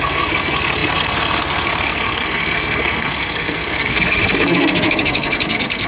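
Farm tractor's engine running under load while it hauls a loaded trolley through deep mud. It gets louder and harsher about three and a half seconds in.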